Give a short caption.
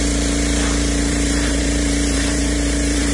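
Pressure washer running steadily, its spray hissing against a concrete slab.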